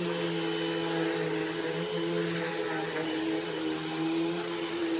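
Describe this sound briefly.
Hoover Elite Rewind upright vacuum cleaner running while vacuuming a rug: a continuous motor whine with rushing air, its pitch wavering slightly.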